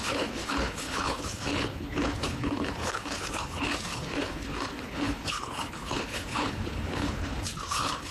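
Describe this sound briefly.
Close-miked biting and chewing of coarsely crushed ice: dense, irregular crunching and crackling of ice breaking between the teeth, going on without pause.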